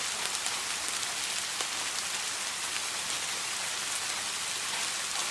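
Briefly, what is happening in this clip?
Steady rain falling on a surface: an even hiss with small drop ticks scattered through it.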